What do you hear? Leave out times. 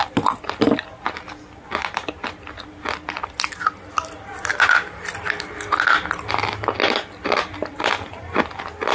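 Close-miked biting and chewing of dry, crumbly pink bars: irregular sharp crunches with quieter grinding between and short pauses.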